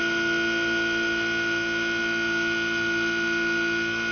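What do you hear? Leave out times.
Sieg SX2.7-based CNC mill running steadily while an end mill cuts hardened steel, a constant whine made of several fixed tones.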